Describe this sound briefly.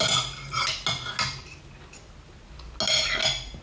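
Metal fork and spoon clinking and scraping against a ceramic plate.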